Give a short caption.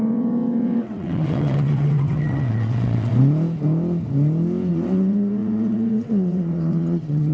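Rally car engine revving hard on gravel, its pitch climbing and dropping sharply again and again with gear changes and lifts off the throttle.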